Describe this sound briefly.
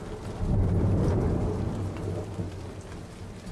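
Rolls of thunder.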